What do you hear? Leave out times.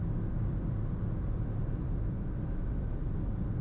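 A Fiat Egea (Tipo) hatchback's 1.6 diesel engine and its tyres cruising at motorway speed: a steady low rumble that keeps on without a break.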